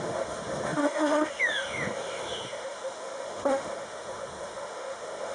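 Steady buzzing of flying insects, with a run of clicks about a second in, a few short falling bird chirps just after, and one sharp click near the middle.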